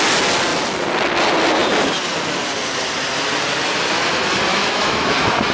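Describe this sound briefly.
Jet noise from an F-35B Lightning II flying past overhead.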